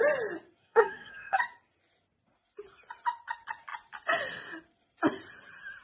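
Giggling laughter in several short bursts, with a pause of about a second near the middle.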